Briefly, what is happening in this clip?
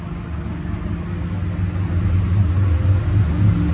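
Steady mechanical hum of a running motor, low and even in pitch, growing gradually louder.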